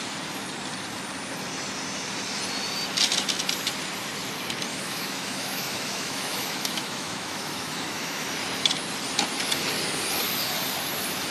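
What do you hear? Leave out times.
1/10-scale electric touring RC cars racing, their motors whining in high pitches that rise and fall as they accelerate and brake through the corners. A few sharp clicks stand out.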